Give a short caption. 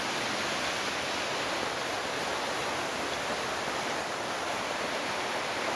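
Creek rushing over rocks in a steady wash of water noise.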